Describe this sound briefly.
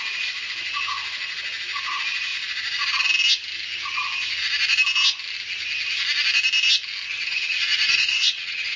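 Cicadas singing: a loud, dense, pulsing high-pitched buzz.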